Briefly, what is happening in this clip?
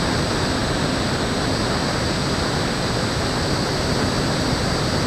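E-flite Timber RC plane's electric motor and propeller running in flight, recorded from a camera mounted under the fuselage.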